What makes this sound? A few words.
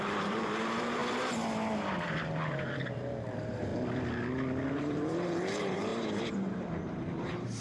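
rally car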